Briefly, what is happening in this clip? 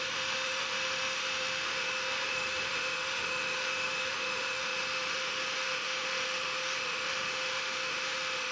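Small electric motor of a scale-model wheel loader's hydraulic pump running with a steady high whine.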